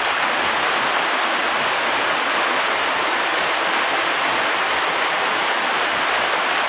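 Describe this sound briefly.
Steady rainfall on wet paving and potted plants.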